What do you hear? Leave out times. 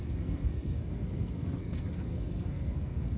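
Steady cabin noise inside an Airbus A320 descending on approach: the jet engines and the airflow past the fuselage make a constant, deep rush.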